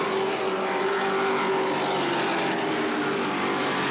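A pack of race trucks running at speed together, their engines blending into one loud, steady drone with several overlapping engine tones.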